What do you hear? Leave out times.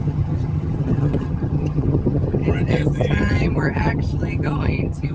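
Steady low road and engine rumble inside a moving car's cabin.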